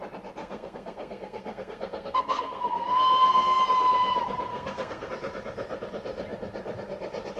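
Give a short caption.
A 0-8-0 steam locomotive working a passenger train, its exhaust beats and running noise growing steadily louder as it approaches.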